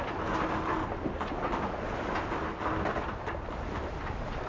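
Inside a sailboat's cabin underway: a steady rush of water along the hull, with frequent small knocks and a couple of short creaks as the boat works.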